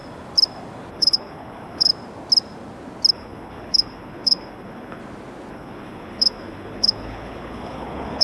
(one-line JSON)
{"title": "köln, genter str. - grille / cricket", "date": "2010-06-29 23:25:00", "description": "lonely cricket in ivy bush. warm summer night.", "latitude": "50.94", "longitude": "6.94", "altitude": "54", "timezone": "Europe/Berlin"}